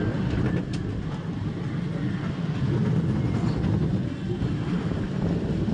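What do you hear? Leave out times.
Dark-ride car rumbling steadily along its rail track, heard from on board.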